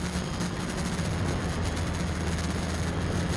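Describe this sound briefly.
DJI quadcopter's electric motors and propellers running steadily in flight, heard close up through a keychain camera mounted on the drone: a loud, even low buzz under a dense rushing noise.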